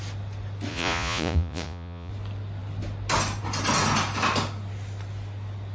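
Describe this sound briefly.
Soft knocks and rustles as a baby handles food on a bamboo plate in a high-chair tray.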